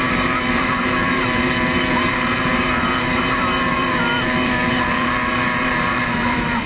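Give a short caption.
Snowmobile engine held at steady high revs while the sled skims across open water.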